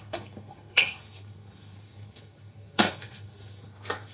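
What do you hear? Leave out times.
Chopped onions pushed from a steel plate into a non-stick kadhai, with a series of sharp metal clinks and knocks of plate against pan.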